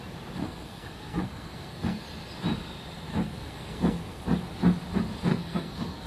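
GWR Manor-class steam locomotive No. 7820 Dinmore Manor starting away, its exhaust chuffs coming faster and louder, from about one every two-thirds of a second to about three a second, over a steady hiss.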